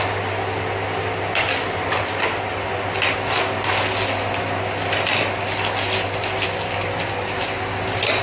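Plastic-bagged action-camera accessories being pulled out of a cardboard box and set down on a table: scattered crinkles, clicks and light knocks, the sharpest one near the end, over a steady low hum.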